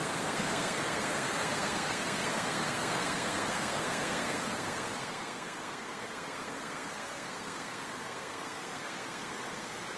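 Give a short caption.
Waterfall cascading over rock ledges.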